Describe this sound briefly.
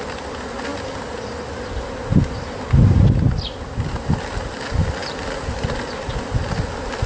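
A swarm of Japanese honeybees buzzing steadily around a wooden hive box as they are brushed off its wall, with low bumps and rustles from the brushing.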